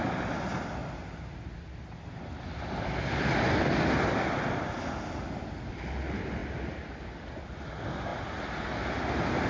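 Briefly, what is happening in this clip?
Small waves on a calm sea breaking and washing up a sandy beach.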